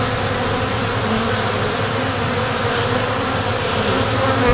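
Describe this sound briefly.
Honeybees buzzing at the hive entrance: a steady, layered hum of many wings.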